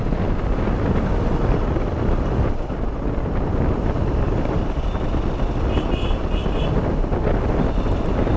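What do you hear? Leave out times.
Motorcycle riding along at steady speed, its engine running under heavy wind buffeting on the bike-mounted camera's microphone.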